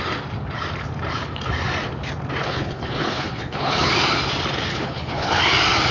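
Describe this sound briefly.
New Bright 1:8 RC Wrangler 4x4 driving, its small electric motor and gearbox whining under a gritty scrape of tyres on pavement and snow.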